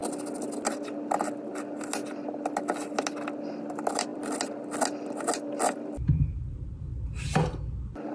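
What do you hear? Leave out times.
Chef's knife cutting red onion, red bell pepper and feta on a wooden cutting board.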